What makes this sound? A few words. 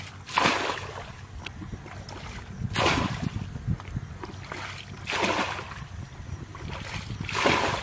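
water splashing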